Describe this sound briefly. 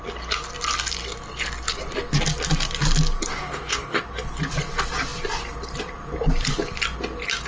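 A person chewing a mouthful of crispy fried chicken breast, with irregular small crunches and mouth clicks.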